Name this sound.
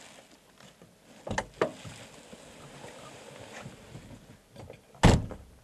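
car door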